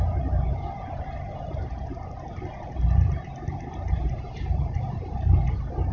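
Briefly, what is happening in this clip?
Wind buffeting the microphone in irregular low rumbles, over a steady distant hum.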